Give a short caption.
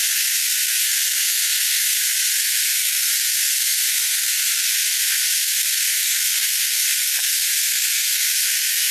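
Steady, even high-pitched hiss, like white noise, that does not change.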